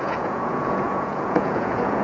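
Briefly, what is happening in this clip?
Steady city street traffic noise: a continuous rush of passing vehicles.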